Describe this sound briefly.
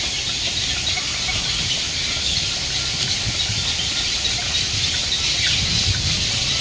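Outdoor ambience of insects and birds calling in a steady, dense chorus, over a low rumble.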